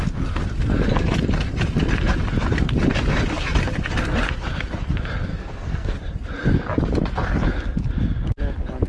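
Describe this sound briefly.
Mountain bike clattering and rattling over rough rock on a technical downhill trail: a constant run of irregular knocks from the tyres, suspension and frame over a low rumble.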